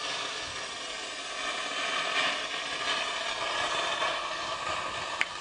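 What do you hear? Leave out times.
Air-driven, 3D-printed venturi jet siphon hissing steadily as it sucks air and excess oil out of an engine cylinder through a thin tube, sounding like the suction in a dentist's office.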